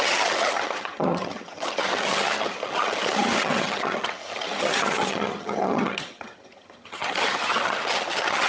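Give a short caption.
Nylon carry bag rustling as it is opened and handled, with the softbox's fabric rustling as it is pulled out. A few knocks come as the collapsed steel-rod frame is handled on the table.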